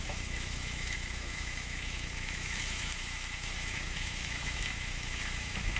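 Steaks sizzling on a ribbed cast iron grill pan, a steady hiss with faint scattered crackles.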